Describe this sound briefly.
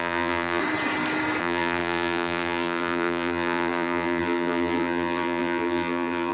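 Samsung POWERbot robot vacuum running on thick shag carpet: a steady motor hum with a whine.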